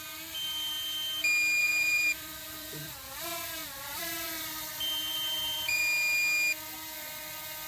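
DJI Mini 2 drone hovering close by, its propellers giving a steady high whine that wavers in pitch for a moment about halfway through. Twice a two-tone warning beep sounds, a higher note then a louder lower one: the low-battery alarm.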